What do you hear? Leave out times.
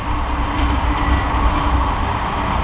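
Motorcycle on the move through city traffic: a steady engine and wind rumble, heaviest in the low end.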